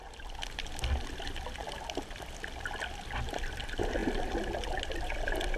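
Water gurgling and sloshing around a camera held underwater, with scattered sharp clicks. The gurgling grows louder about two-thirds of the way through.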